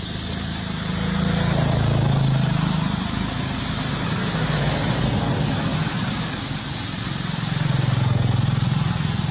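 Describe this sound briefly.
Outdoor ambience: a steady high insect drone, with three low rumbles that swell and fade like passing traffic, and a few short high chirps.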